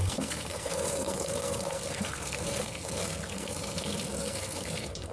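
Kitchen tap running into a stainless steel sink, the water splashing as eggplants are rinsed under it. The flow stops shortly before the end.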